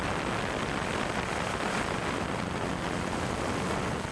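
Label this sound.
drone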